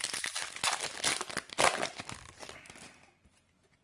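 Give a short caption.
Foil Yu-Gi-Oh booster pack wrapper being torn open and crinkled by hand.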